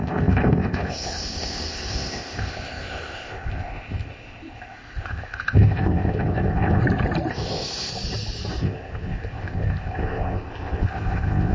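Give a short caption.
Scuba regulator breathing underwater.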